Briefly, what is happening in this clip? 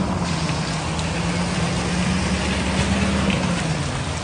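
The 2001 Chevrolet Silverado 2500's 6.0L V8 gas engine running.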